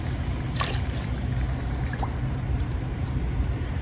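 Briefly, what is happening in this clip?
A steady low mechanical hum over a rumble.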